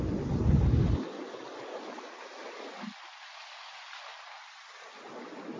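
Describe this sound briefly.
Wind buffeting the phone's microphone on a moving boat.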